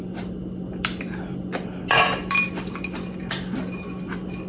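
A spoon clinking against a small clear glass bowl: a few light clinks, with one sharp, louder clink about two seconds in.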